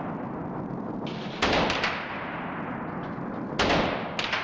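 Rifle fired twice, about two seconds apart, each shot followed by a long echo off the walls of an indoor range and a fainter crack soon after.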